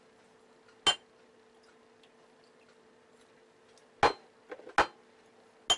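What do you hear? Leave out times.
About five sharp clicks and knocks of glass bottles and a plastic flip-top cap being handled and set down on a counter beside a glass measuring cup, over a steady faint hum.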